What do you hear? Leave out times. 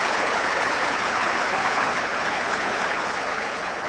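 Football stadium crowd noise.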